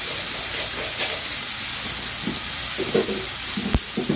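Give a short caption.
Oil sizzling steadily in a frying pan around a pan-fried whole fish with ginger strips and halved cherry tomatoes. There are a few light clicks of metal tongs against the pan.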